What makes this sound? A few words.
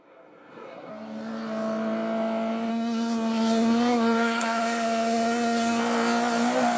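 rally car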